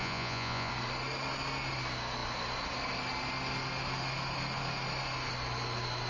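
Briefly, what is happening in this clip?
Blade CX2 coaxial electric RC helicopter's motors whining and rotors whirring steadily.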